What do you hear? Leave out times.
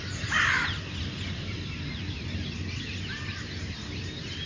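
Morning chorus of several birds chirping and trilling in overlapping calls, with crows cawing now and then.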